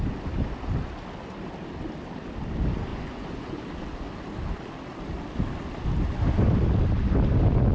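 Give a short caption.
Creek water spilling over a rock ledge in a steady rush.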